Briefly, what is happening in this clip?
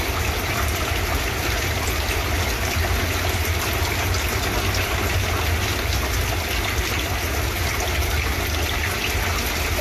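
Steady rain falling on a yard and street, with a low rumble underneath and a few sharper drips.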